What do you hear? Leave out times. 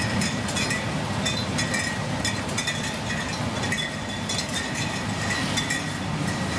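WA Flex 514 case-packing line for wine bottles running: a steady mechanical clatter of conveyors, belts and moving parts, with rapid clicking over a low hum.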